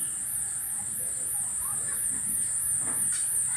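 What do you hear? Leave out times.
Insects buzzing.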